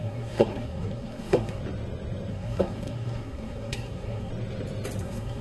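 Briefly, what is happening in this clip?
Kitchen knife slicing king oyster mushrooms on a plastic cutting board.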